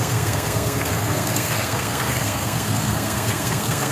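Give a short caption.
Pan of green mussels boiling hard in water: a steady bubbling rumble.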